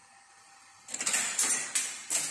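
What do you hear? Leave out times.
Automatic lead-bullet casting machine cycling.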